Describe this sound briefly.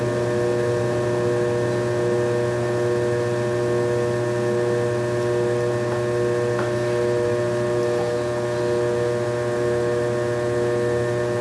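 Electric potter's wheel running at a steady speed: a constant motor hum made of several steady tones that does not change.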